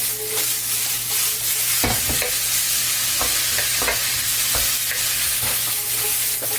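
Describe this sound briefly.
Sliced mushrooms and green onion sizzling in a hot nonstick wok, stirred and tossed with a wooden spatula. A steady sizzle runs under frequent, irregular scrapes and knocks of the spatula against the pan.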